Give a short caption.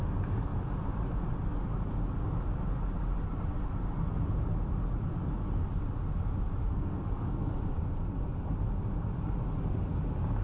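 Steady road and engine noise of a car driving at speed, a continuous low rumble from the tyres and engine.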